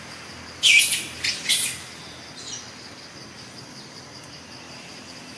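Three short shrill calls in quick succession about half a second in, with a fainter one a second later, over a faint steady high insect buzz.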